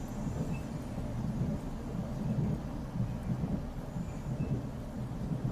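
Steady low rumble of a moving passenger vehicle, heard from inside the cabin.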